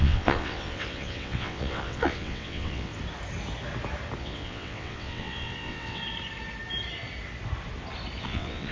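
A herd of horses trotting and cantering across a dirt paddock at a distance, heard as faint, dull hoofbeats over a low rumble. A low thump sounds right at the start.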